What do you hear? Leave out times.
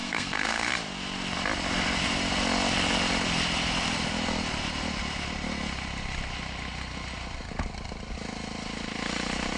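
Off-road dirt bike engine running steadily as it is ridden, its revs rising and falling with the throttle. A few short, loud rushes of noise break in, mostly in the first two-thirds.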